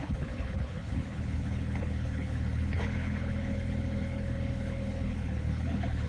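Mini excavator's diesel engine running steadily at a low, even pitch.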